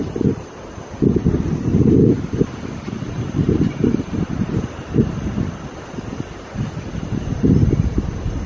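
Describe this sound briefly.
Wind gusting against the camera microphone in irregular low rumbling buffets.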